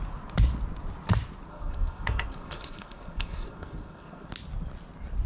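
Hatchet splitting kindling: sharp chops of the blade into wood, two hard strikes in the first second and a half, then several lighter chops and taps, and another hard strike at the end.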